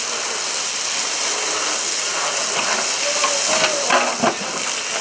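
Fire hose nozzle spraying a steady jet of water into a burnt wooden shed, a continuous hiss with water splashing on charred boards; a few short knocks about four seconds in.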